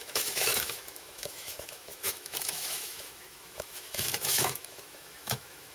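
Rummaging through a kitchen cupboard: containers and packages knocking together and rustling as they are shifted about, in irregular knocks with the loudest a little after halfway through.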